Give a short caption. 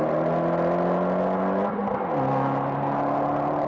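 Fiat 500 Abarth's turbocharged 1.4-litre four-cylinder engine and exhaust accelerating hard through the gears.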